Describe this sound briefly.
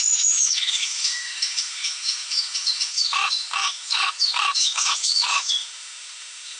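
Birds singing: a busy mix of chirps and short rising-and-falling whistled notes.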